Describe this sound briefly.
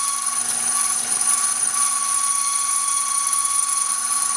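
Old metal lathe spinning a length of thin-wall steel EMT tubing in its chuck, running with a steady whine.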